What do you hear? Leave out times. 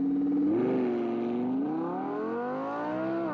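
A car engine accelerating hard through the gears.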